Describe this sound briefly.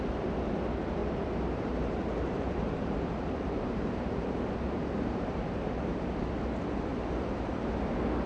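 Steady rush of water washing along the hull of a passing ultra-large container ship, with wind and a low engine hum underneath.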